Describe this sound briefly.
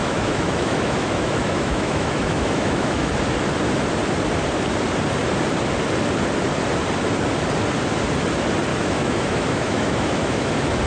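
Big whitewater river rapids churning: a steady, unbroken rush of water.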